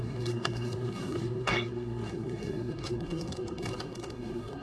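Steady low machinery hum of a refrigerated ship's store, with light rustling and scattered clicks and knocks of packets and boxes as someone rummages on a steel shelf.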